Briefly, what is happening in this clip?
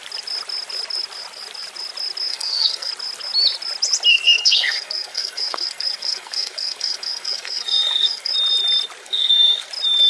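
Insects chirping in a steady, fast high-pitched pulse.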